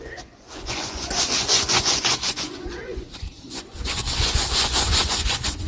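Rapid, rough scraping strokes in two runs of about two seconds each.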